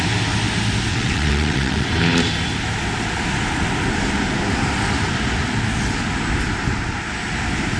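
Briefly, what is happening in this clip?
Steady rumble of city street traffic, cars and buses passing on a busy avenue.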